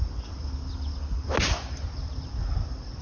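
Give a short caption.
An 8-iron striking a golf ball off the tee.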